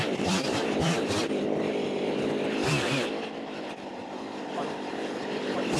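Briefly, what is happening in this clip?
A small engine running steadily at low speed, with several short sharp crackles over it.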